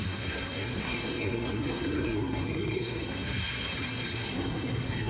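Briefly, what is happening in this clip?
CSX double-stack intermodal freight train rolling past: a steady rumble of wheels and cars on the rails.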